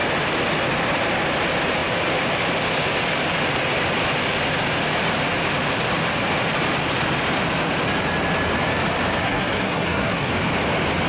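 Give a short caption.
Airbus A320 jet engines running at taxi power: a steady rushing noise with a thin high whine over it.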